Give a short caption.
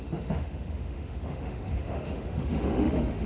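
Seibu 30000 series electric train running, heard from the driver's cab as it pulls away from a station.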